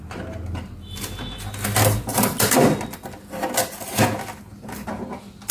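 Plastic refrigerator door shelves being unclipped and lifted out: a scatter of light plastic clicks and knocks, the loudest about two and a half seconds in.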